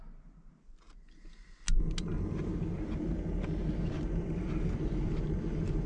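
Small gas canister camp stove being lit: a sharp igniter click about one and a half seconds in, a second click just after, then the burner running with a steady rushing noise.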